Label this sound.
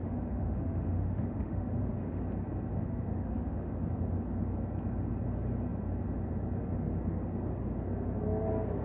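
hum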